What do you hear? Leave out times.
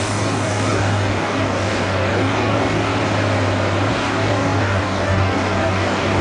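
Liebherr R962 Litronic crawler excavator's diesel engine and hydraulics running steadily under load as it swings and digs.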